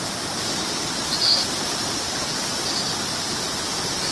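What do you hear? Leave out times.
Steady rush of falling water from a river waterfall.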